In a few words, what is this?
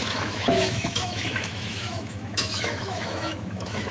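spoon stirring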